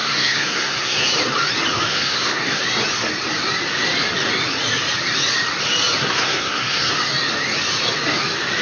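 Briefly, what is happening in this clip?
Several slot cars' small electric motors whining as they race around the track, their high pitch rising and falling as the cars speed up and slow down through the turns, over a steady hiss.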